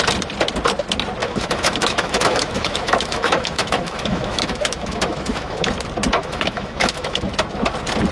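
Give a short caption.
Heavy rain pelting down, a dense, steady patter of sharp drop hits close to the microphone.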